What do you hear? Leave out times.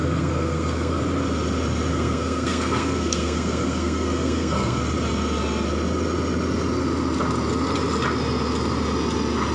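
JCB crawler excavator's diesel engine running steadily as the machine works its bucket through brush and small trees, with occasional faint cracks of breaking branches.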